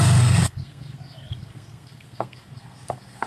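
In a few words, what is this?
engine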